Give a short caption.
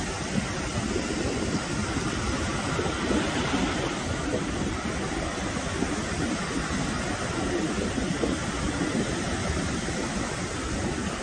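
Ocean surf breaking and washing in around the wader, with wind buffeting the microphone as a steady rumbling rush.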